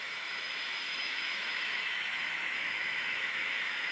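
Eurocopter AS350 B2 Écureuil helicopter hovering low as it sets down: the steady whine of its single turboshaft engine and rotor noise, with a thin high tone running through it, growing slightly louder in the first second.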